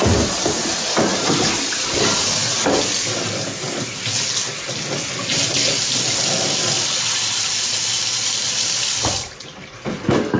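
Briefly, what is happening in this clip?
Kitchen tap running into a stainless-steel sink while a grey plastic board is washed under it, with scrubbing strokes through the water.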